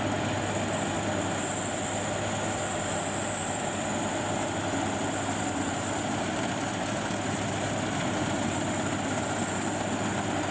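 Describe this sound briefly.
WD102PRO rice combine harvester running steadily while cutting and threshing rice, its engine and machinery making a loud, constant sound with no change in pace.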